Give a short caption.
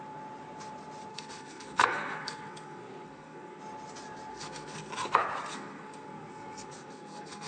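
Chef's knife slicing through a lemon on a bamboo cutting board.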